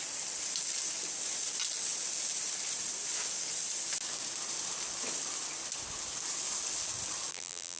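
Italian sausages sizzling steadily as they sear on a hot charcoal grill grate, firming up their casings. A few sharp clicks of metal tongs against the grate as the sausages are turned, the loudest about two-thirds of the way in.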